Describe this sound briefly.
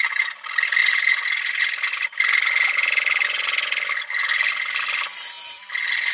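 A tool working wood, with a high squealing edge, running in several long stretches with short pauses.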